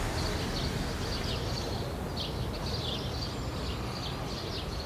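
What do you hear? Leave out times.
City street ambience: small birds chirping over and over above a steady low traffic rumble.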